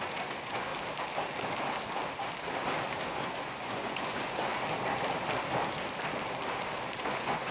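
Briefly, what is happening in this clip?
Heavy rain and hail pelting a paved road: a dense, steady hiss pricked with many sharp ticks of hailstones striking.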